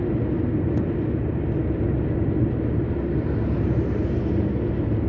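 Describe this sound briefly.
Steady road and engine noise of a car travelling at highway speed, heard from inside the car, with tyre hiss and a low hum.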